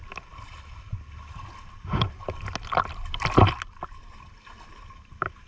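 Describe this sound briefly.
Water splashing and sloshing in irregular bursts, with occasional sharper splashes or knocks, over a faint steady whine.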